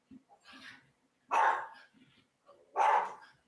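An old pug barking twice in the background, about a second and a half apart. By the owner's account, he is barking at something none of the other dogs hear.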